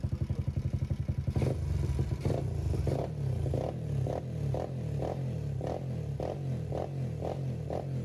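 Small single-cylinder four-stroke motorcycle engine running with a fast steady beat. About one and a half seconds in the sound changes abruptly to a rougher run with sharper strokes coming about three every two seconds.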